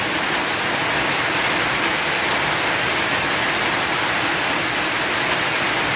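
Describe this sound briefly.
A steady, even hiss with a few faint clinks of a spoon and fork against a plate.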